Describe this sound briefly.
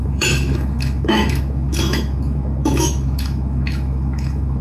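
Metal fork and spoon clinking and scraping against a ceramic plate and dish while someone eats noodles and rice. The sharp clinks come in a few clusters.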